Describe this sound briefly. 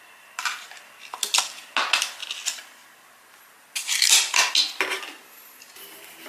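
Clear hard-plastic lid and a small submersible water pump being handled and fitted together: clusters of sharp clicks and rattles in three bursts.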